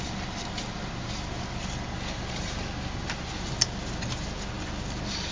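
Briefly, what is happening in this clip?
Steady low hum of a car engine idling, heard inside the cabin, with a few faint clicks from chewing and handling a sandwich.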